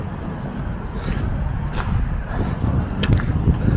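Low steady outdoor rumble of distant road traffic, with a few faint ticks.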